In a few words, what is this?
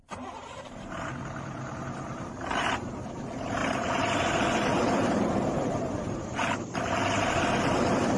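bus engine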